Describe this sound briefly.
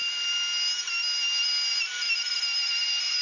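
Plunge router running at full speed with a steady high-pitched whine, cutting a groove into a plywood wall panel as it is pushed along a guide rail.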